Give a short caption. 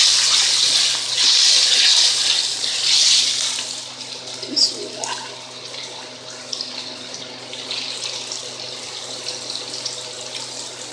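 Raw chicken pieces sizzling in hot oil and fried onions in a steel wok.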